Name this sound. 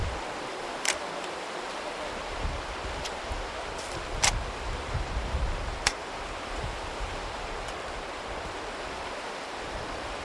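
background noise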